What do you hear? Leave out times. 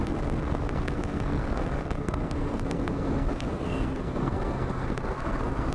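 Motorcycle engine running at steady cruising speed, heard from the rider's seat with wind rush on the microphone.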